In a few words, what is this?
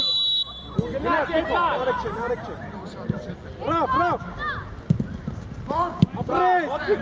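shouting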